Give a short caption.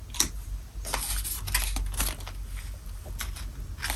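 Plastic packaging crinkling and tearing, with many scattered small clicks and taps.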